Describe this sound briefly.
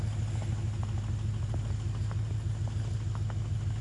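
Lincoln Navigator's V8 engine idling steadily on a cold start in the snow, left running to defrost, with faint crunching footsteps in snow over it.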